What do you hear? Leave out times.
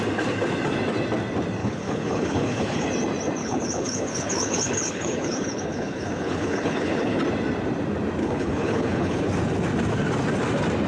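Double-stack intermodal freight train rolling past: steady wheel and rail noise with a clickety-clack of wheels.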